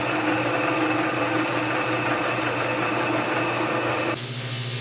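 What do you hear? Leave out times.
Vertical milling machine cutting a fabricated intake manifold with an end mill, a steady machining sound.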